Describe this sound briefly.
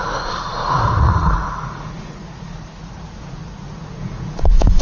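Fingers rubbing and tapping directly on a microphone: a dense run of rapid, close, muffled strokes with deep thuds.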